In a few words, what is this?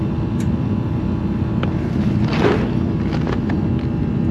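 rooftop ambience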